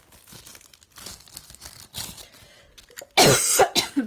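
Light rustling and handling of packaging as a pair of sunglasses is unwrapped, then a loud two-part cough near the end.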